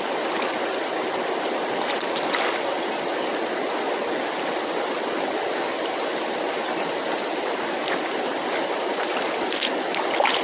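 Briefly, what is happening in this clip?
Steady rush of a flowing river, with a few short, sharp clicks and splashes scattered through it.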